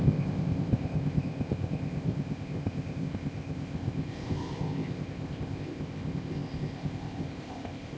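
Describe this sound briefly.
Cummins ISL9 diesel engine of a 2011 NABI 40-SFW transit bus, heard on board.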